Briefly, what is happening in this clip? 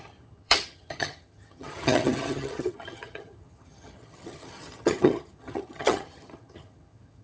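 Metal parts of a Delta compound miter saw handled and adjusted by hand with the motor off.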